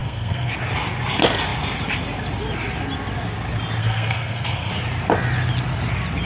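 A cricket bat strikes a ball with one sharp crack about a second in, and a fainter knock comes near the end. Birds chirp faintly throughout.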